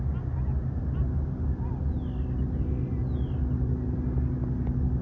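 Steady low rumble with a few faint, high, falling bird calls over it, the clearest two about two and three seconds in.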